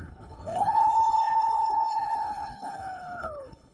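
A person's long, high yell held for about three seconds, sliding down in pitch as it ends: a scream during a jump off a cliff-top diving board into the sea.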